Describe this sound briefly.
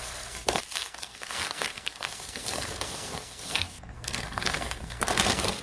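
Padded paper mailer being torn open by hand and a foil bag crinkling as it is pulled out.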